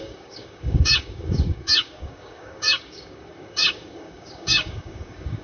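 A sparrow perched on a cable repeatedly chirping: short, sharp single chirps about once a second, seven in all.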